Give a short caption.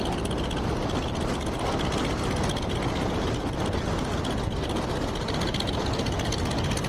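North American T-28 Trojan's radial piston engine and propeller running steadily at taxi power as the aircraft taxis past.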